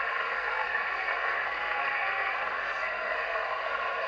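Boxing arena crowd noise: a steady din of many voices.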